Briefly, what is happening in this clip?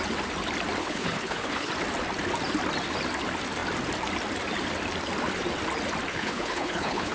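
Waterfall pouring into a rocky plunge pool.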